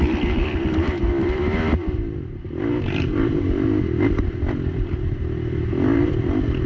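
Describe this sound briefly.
Sport ATV engine being raced, its pitch rising and falling as the throttle is worked over rough trail.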